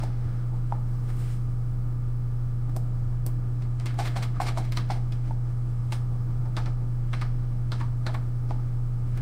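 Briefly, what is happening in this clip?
Typing on a computer keyboard: scattered keystrokes that come in short clusters, over a steady low hum.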